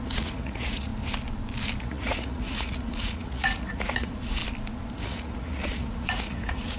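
Mukbang eating sounds: two people eating with their fingers from a shared tray of rice, chicken curry and raw vegetables, making soft clicks, crunches and rustles of food being picked up and chewed, with a few sharper clicks in the middle. A steady low hum runs underneath.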